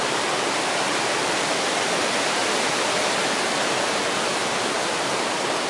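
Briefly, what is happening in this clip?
Mountain stream rushing and splashing over rocks in small cascades, a steady loud rush of water.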